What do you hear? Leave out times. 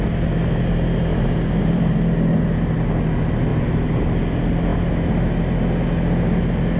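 Polaris Sportsman 570 ATV's single-cylinder engine running steadily while the quad is ridden.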